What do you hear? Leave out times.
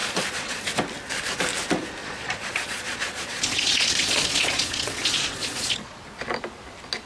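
Sponge and brush scrubbing a soapy mountain bike frame and tyre, a rough rubbing with steady back-and-forth strokes.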